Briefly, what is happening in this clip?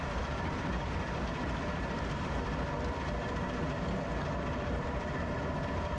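Metso 130 primary jaw crusher and its vibrating grizzly feeder running, shaking blasted limestone toward the jaws: a loud, steady rumble and clatter of rock and machinery, with a faint steady whine.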